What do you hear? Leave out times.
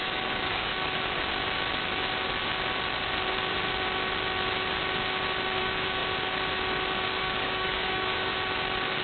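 Steady electrical hum made of several constant tones over an even hiss, unchanging throughout. It is the noise floor of a raw FPV video recording.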